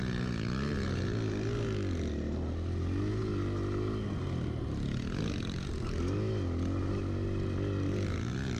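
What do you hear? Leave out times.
Kawasaki KLX pit bike's small single-cylinder four-stroke engine, heard from on board, revving up and easing off over and over as it is ridden hard around a tight dirt track.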